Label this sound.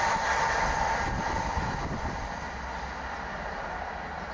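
train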